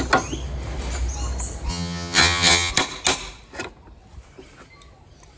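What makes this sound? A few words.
hammer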